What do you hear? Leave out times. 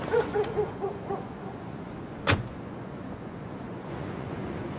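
Car door and handling sounds as a man gets into a parked car: a few knocks.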